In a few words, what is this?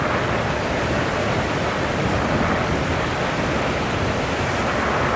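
wind noise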